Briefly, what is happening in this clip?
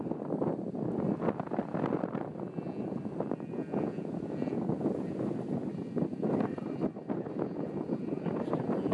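Strong wind buffeting the microphone: a rough, ever-fluctuating rumble.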